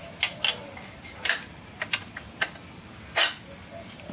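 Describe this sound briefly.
Steel suspension parts clinking and knocking together as a leaf spring and its spring plate are handled and set on a rear axle housing: a scattered series of sharp metallic clicks.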